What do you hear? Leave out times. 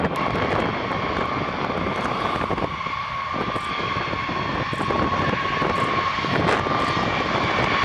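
B-52 bombers' jet engines whining steadily as the aircraft taxi, over a heavy rumble.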